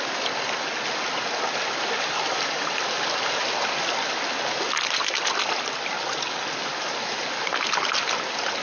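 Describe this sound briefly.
Shallow stream water trickling steadily, with intermittent knocks and clatters as a metal mini sluice and its green Dream Mat are handled and rinsed over a plastic tub of water. This is the clean-out of the sluice's gold concentrate.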